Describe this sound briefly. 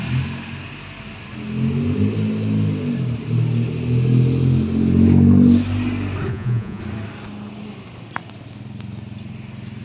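A motor vehicle engine revving as it passes, its pitch rising and falling several times.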